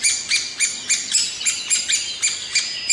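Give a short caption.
Woodpecker nestlings begging from the nest hole.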